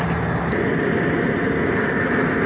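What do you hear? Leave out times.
Jet engine noise.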